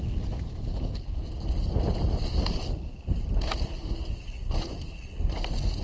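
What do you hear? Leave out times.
Mountain bike (Mondraker Dune RR) ridden fast down a dirt trail: tyres rolling and rattling over the ground, with heavy wind rumble on the mounted action camera's microphone.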